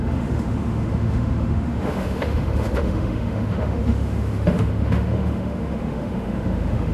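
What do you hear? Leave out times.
Mahindra SX60 backhoe loader's diesel engine running steadily as the backhoe digs gravel and loads a dump truck, the engine note growing louder at times under load. Occasional knocks and scrapes come from the bucket working the gravel.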